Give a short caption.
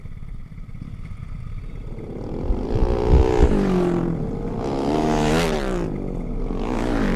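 Sport motorcycle's engine running over a steady low rumble while riding slowly.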